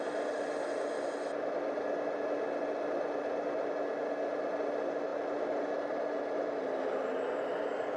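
Remote-controlled model Liebherr 970 excavator running with a steady mechanical whir as it works its arm and bucket through heavy mud, the pitch dipping slightly near the end.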